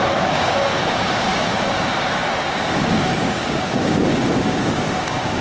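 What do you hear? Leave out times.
Twin-engine widebody jet airliner's turbofans at takeoff power.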